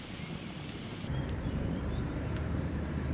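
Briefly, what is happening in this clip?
Birds chirping over a faint outdoor background.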